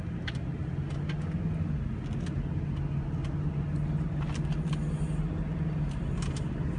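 2002 Ford Thunderbird's 3.9-litre V8 and road noise heard from inside the cabin while driving and picking up speed at about 2,000 rpm: a steady low drone with a few faint clicks.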